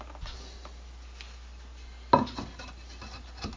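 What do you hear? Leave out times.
Workbench handling: a plastic tub lid taken off, a wet water stone lifted from its soaking tub and set onto a wooden stand.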